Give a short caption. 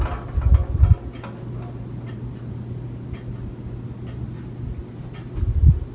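Handling noise from a handheld camera being moved around a box fan.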